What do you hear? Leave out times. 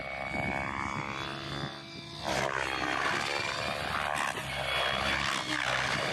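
GAUI X7 electric 3D RC helicopter flying aerobatics: the rotor blades and the motor whine rise and fall in pitch as it swoops and passes back and forth.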